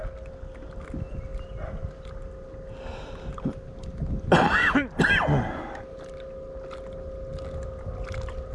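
Bow-mounted electric trolling motor running with a steady whine, over low wind and water noise against the boat. About halfway through there is a brief, louder sound with a pitch that bends up and down.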